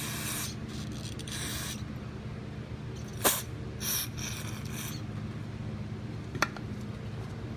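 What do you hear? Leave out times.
Aerosol carburetor cleaner sprayed in five short hissing bursts through a straw nozzle into the small holes and passages of a Honda GCV160 carburetor, cleaning out the jets.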